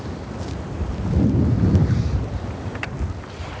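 Wind buffeting the microphone outdoors on open water: a low rumble that swells in the middle, with a couple of faint clicks.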